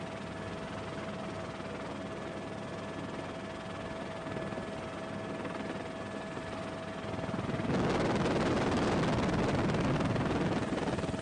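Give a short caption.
Steady rotor and engine noise of aircraft filming from the air, with a few held tones.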